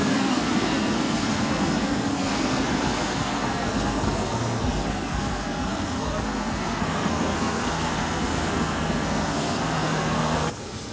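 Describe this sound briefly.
Road traffic on a busy multi-lane street.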